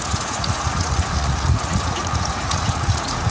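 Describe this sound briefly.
Onions and green chillies frying in hot oil in a pressure-cooker pan and being stirred with a wooden spatula: a steady sizzling hiss with many small crackles, over an uneven low rumble.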